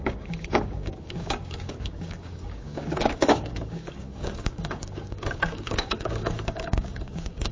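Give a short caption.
Irregular light clicks and taps of plastic wiring-harness clips and connectors being worked loose by hand.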